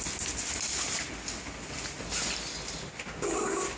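West Highland white terrier puppy playing with a rope toy: light scattered clicks and rustles, then a short dog vocalization about three and a half seconds in.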